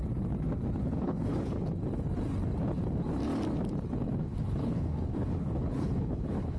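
Motorcycle on the move: loud wind buffeting the microphone over the engine and road noise, cutting in after a split-second dropout at the start.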